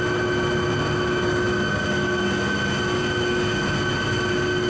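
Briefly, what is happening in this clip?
Steady drone of running plant-room machinery, a chiller plant's water pumps and cooling tower fans, with several constant whining tones over a wash of mechanical noise.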